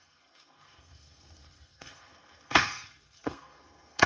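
Stunt scooter rolling on a concrete floor, then sharp clacks of the deck and wheels hitting the concrete as the rider whips the deck around and lands back on it: two loud impacts about a second and a half apart, with a lighter knock between them.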